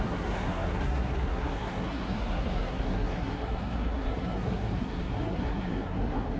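Steady rumble and hiss of city street traffic, with no single event standing out.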